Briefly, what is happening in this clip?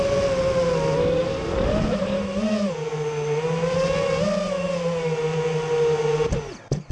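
Five-inch FPV racing quadcopter's four Emax RS2306 2400kv brushless motors with Dalprop Cyclone props whining, heard from the onboard GoPro. The pitch swells and dips with the throttle.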